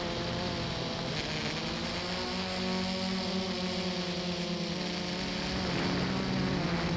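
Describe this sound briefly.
FPV quadcopter's electric motors and propellers whining, heard close from the onboard camera, the pitch rising and falling as the throttle changes.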